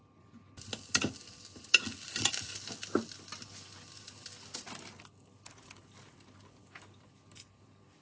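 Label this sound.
knife chopping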